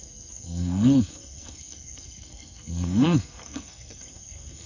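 A man's two short, rising hums with his mouth full while eating, about a second in and about three seconds in, over the steady chirring of crickets.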